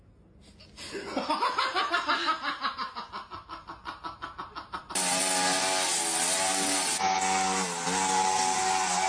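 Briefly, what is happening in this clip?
Petrol string trimmer running steadily.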